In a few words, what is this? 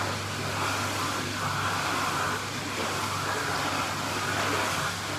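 pool water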